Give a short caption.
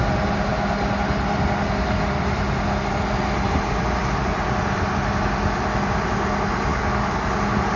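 Horizontal directional drilling rig's engine running steadily.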